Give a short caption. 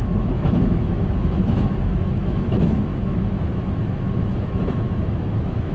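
Keihan 8000 series electric train heard from inside the passenger car while running at speed: a steady rumble of wheels on rail with a few rail-joint knocks.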